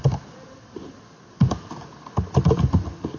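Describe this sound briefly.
Computer keyboard typing in about four short runs of quick keystrokes, with brief pauses between them.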